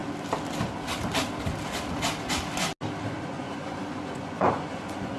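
Chef's knife chopping coriander stalks on a wooden chopping board: a quick run of knocks for about three seconds, then a single louder knock near the end.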